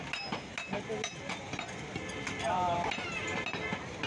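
Irregular sharp knocks and metallic clinks, several a second, of cleavers striking meat on wooden chopping blocks, with a voice briefly about three seconds in.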